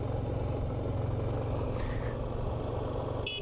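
Motorcycle engine running steadily as the bike rides along at low speed, heard from the rider's camera. Near the end come two short high-pitched beeps.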